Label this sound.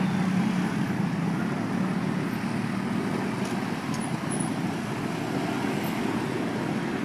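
motorcycle traffic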